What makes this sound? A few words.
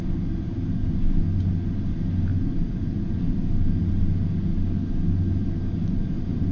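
rumble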